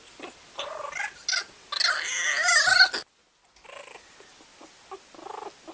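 Kitten and puppy play-fighting, giving pitched animal cries. They build to a loud, drawn-out yowl about one and a half seconds in that cuts off suddenly, then give way to a run of softer short cries.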